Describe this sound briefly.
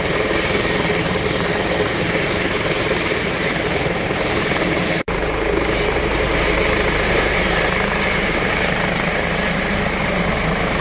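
Airbus H145 police helicopter running with its twin turbines and rotor turning: a loud, steady high turbine whine over the rotor's low rumble, broken by two abrupt cuts.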